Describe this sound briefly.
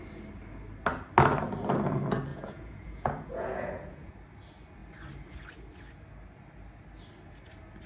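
Kinetic sand being pressed into a glass with a wooden tamper and crumbled onto a stainless steel tray: scattered small clicks and taps of glass and wood on the metal.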